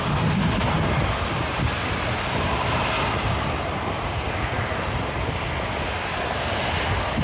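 Airbus A350's Rolls-Royce Trent XWB turbofan engines at taxi power: a steady jet whoosh with a low rumble underneath.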